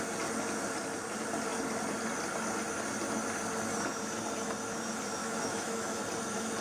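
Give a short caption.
Water running steadily in a bathtub: a continuous, unbroken rushing.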